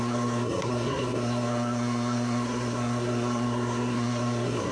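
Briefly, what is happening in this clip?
Steady low electrical hum.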